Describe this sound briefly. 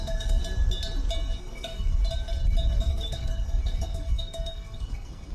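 Bell-like metallic tones chiming over and over at a few fixed pitches, above a steady low rumble.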